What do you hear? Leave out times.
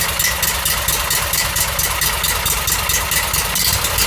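Freshly rebuilt Briggs & Stratton Vanguard V-twin mud-motor engine, with a performance cam, ported head and gutted stock exhaust, running at idle with an even pulsing beat on its final test run.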